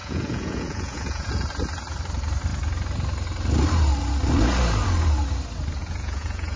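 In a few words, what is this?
motorcycle engine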